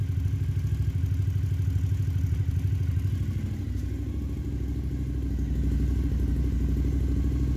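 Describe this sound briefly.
Suzuki TL1000S 90-degree V-twin engine running at idle, started right after an oil and filter change so the oil level can be rechecked.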